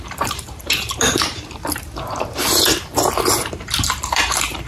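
A person chewing momo dumplings with the mouth close to the microphone: irregular wet bites and chews, each a short burst of noise.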